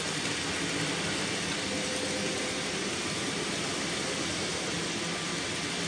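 Steady, even hiss of room noise, with no distinct sounds standing out.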